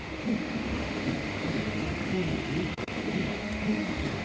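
Homemade 3D printer printing in orange PLA: its stepper motors whine in short rising and falling tones as the print head moves, over a steady hiss.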